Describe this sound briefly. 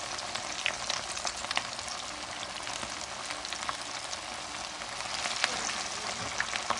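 Batter-coated chicken wings deep-frying in hot oil in a pan: a steady sizzle full of small crackling pops. It grows louder in steps as more pieces go into the oil.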